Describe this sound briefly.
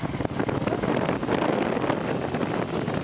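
Wind rushing and buffeting over the microphone on a moving motorcycle, with the engine running underneath in a steady, loud wash of noise.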